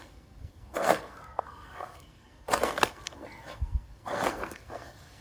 footsteps on gravel